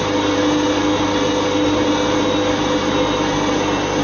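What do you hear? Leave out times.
Candy front-loading washing machine's drum turning laundry through sudsy rinse water, its motor giving a steady hum with a constant tone.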